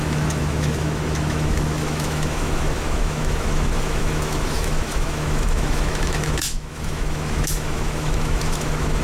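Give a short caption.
A steady whirring hum with a constant low drone, from a running machine. Over it come a few sharp clicks and rattles as a plastic fuel pump and sender assembly is handled.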